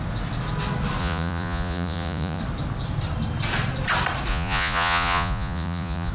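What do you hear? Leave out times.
An insect chirping in a fast, even trill of high pulses, with a few sharp clicks or knocks.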